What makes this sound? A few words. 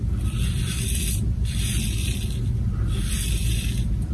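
razor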